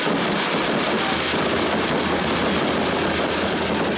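Fireworks at full barrage: many overlapping bursts and crackles merge into a loud, steady, unbroken noise.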